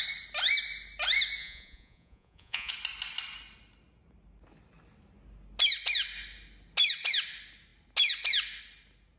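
Indian ringneck parakeet giving a string of sharp, high screeching calls, each rising and falling in pitch. Three come in quick succession at the start, then a rapid little burst of short notes about two and a half seconds in, and three more about a second apart in the second half.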